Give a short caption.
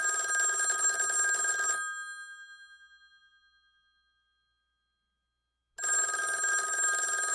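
Old telephone bell ringing.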